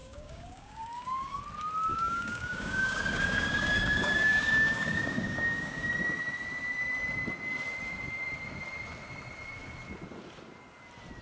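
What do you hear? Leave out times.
Duyunov DA-90S induction motor in a small electric pickup whining under acceleration.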